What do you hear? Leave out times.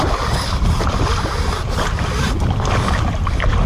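Sharp clicks and knocks of a carbon fishing pole and tackle being handled while a hooked carp is played.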